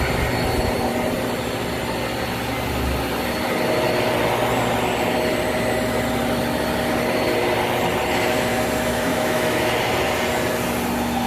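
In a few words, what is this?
vacuum cleaner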